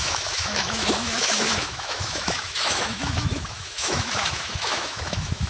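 Shallow water splashing and sloshing in repeated strokes as people wade through a flooded paddy and plunge bamboo polo fish traps down into the water.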